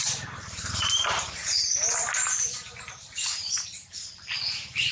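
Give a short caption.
Long-tailed macaque chewing and biting into soft, ripe yellow fruit.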